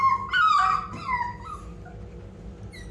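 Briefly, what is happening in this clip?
Rottweiler puppies whining and yipping.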